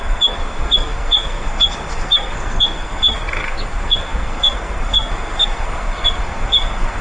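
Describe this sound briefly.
Common nightingale calling.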